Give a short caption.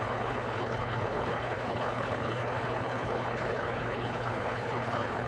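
Bosch oven's convection fan running.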